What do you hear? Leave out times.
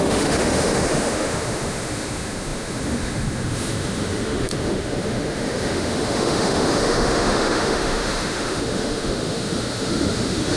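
Heavy surf breaking and washing up a dark gravel beach, swelling and easing in slow waves, with wind buffeting the microphone.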